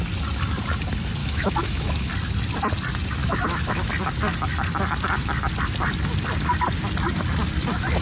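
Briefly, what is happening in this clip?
A flock of domestic ducks quacking: scattered quacks.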